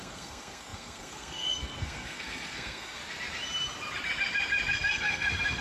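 Birds calling: short high single notes about every two seconds, and a denser run of chattering calls from about three and a half to five and a half seconds in, the loudest part.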